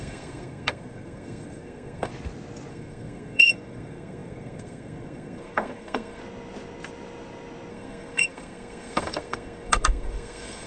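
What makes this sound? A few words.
appliance beep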